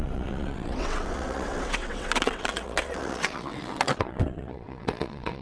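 Skateboard wheels rolling on asphalt, then the board clacking and clattering on the pavement in a run of sharp knocks as the rider bails. The loudest knock comes about four seconds in.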